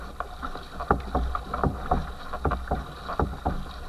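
Water churning and splashing at the stern of a racing canoe under way, with sharp splashes about two a second from the paddle strokes over a steady low rumble.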